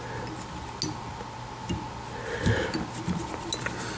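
Small handling sounds of fly tying at the vise: one sharp click about a second in, then faint rustling and a few light ticks, over a faint steady hum.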